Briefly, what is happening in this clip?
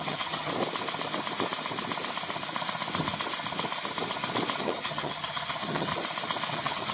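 Hydraulic pump unit of a 10-ton tripod jack running steadily while the ram extends and lifts: a dense mechanical whir with hiss and rapid fine pulsing.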